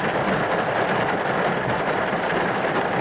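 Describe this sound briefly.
Heavy thunderstorm rain, a dense steady hiss.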